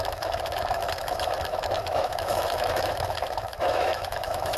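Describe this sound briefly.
Trek Top Fuel 9.8 full-suspension mountain bike rolling fast down a loose gravel track: tyres crunching over stones and the bike rattling, with a steady buzzing hum.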